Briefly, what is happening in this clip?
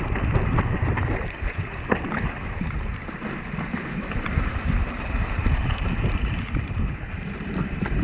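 Mountain bike running fast down a wet gravel trail: steady wind rush over the microphone with the rumble and clatter of tyres over stones and the bike rattling.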